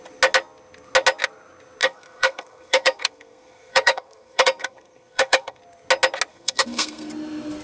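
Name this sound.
hand tools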